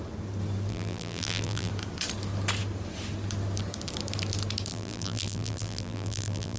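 Miniature poodle chewing and gnawing a plush carrot toy: irregular, faint sharp clicks and crackles of teeth on the fabric, starting about a second in.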